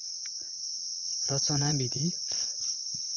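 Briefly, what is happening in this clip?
Steady high-pitched insect chorus, cricket-like, running without a break.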